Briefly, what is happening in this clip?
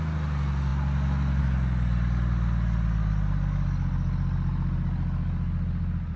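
Toyota Land Cruiser 80-series SUV's engine running at low revs as it crawls along a muddy off-road track. The note grows louder and slides down in pitch as the vehicle comes close.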